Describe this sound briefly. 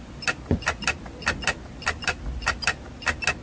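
Light clicking from a small plastic toy: scattered single ticks.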